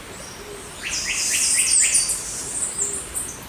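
A bird calling: a burst of rapid, high-pitched notes starting about half a second in and lasting a couple of seconds, over a faint steady forest background.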